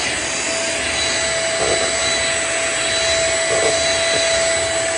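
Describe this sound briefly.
Britânia 1250 W stick vacuum cleaner running steadily: a constant high motor whine over rushing airflow, swelling briefly a few times as its floor nozzle is pushed over a shaggy rug.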